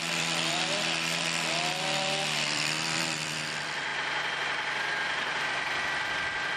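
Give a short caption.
A gas-powered pole saw's small engine running steadily.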